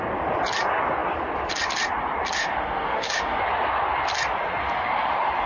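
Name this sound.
camera shutter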